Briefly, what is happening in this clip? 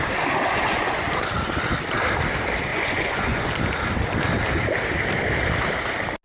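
Wind buffeting the microphone over the wash of small waves on a stony shore, in uneven gusts.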